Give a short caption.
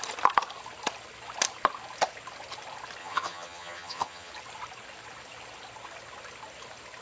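Water trickling and dripping from a freshly sliced case of plastic water bottles.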